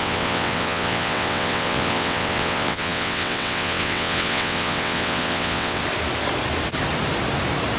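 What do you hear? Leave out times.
Steady rush of falling water from Amadaki waterfall, an even, unbroken noise with no change in level.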